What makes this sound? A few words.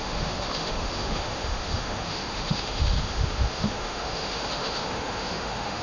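insect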